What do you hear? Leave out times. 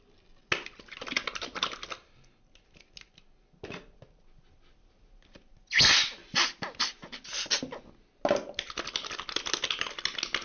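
Water at a bathroom sink.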